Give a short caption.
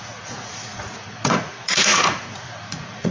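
Kitchen handling noise.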